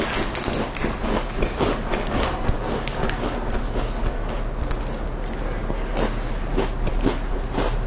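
A plastic snack wrapper crinkling as it is opened, then a square cracker bitten and chewed with irregular crisp crunches; another wrapper rustles near the end.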